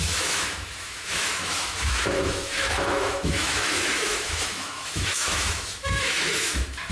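Pre-pasted vinyl wallpaper being unfolded and pressed up onto a ceiling: a series of rustling swishes of the pasted paper and of a smoothing brush drawn across it, with light knocks as it is pushed into place.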